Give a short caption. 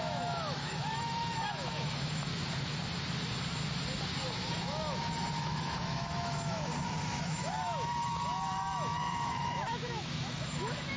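Helicopter turbine engines running steadily, a high whine over a low hum, with people shouting and calling out over it.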